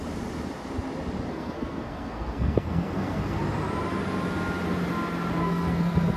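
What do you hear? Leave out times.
Class 158 diesel multiple unit running into the station: a steady diesel engine drone with a higher whine over it, growing louder as the train nears.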